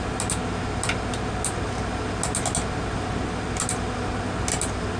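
Computer keyboard keystrokes, faint and scattered: about fifteen short clicks at irregular spacing, several in quick pairs.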